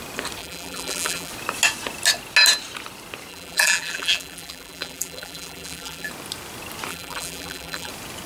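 A spoon clinking and scraping against a soup bowl while eating soup, with several sharp clinks about one and a half to three and a half seconds in, one ringing briefly.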